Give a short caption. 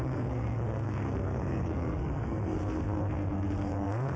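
Snowmobile engine running at steady cruising speed over a constant rushing noise.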